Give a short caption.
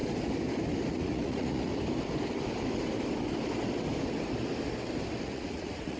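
Ocean surf washing onto a sandy beach, a steady rush that swells louder now and then, with wind buffeting the microphone.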